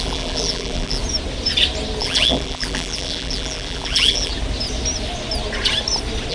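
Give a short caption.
Sparrows chirping in a nestbox: a steady run of short, high, thin chirps with a few louder calls.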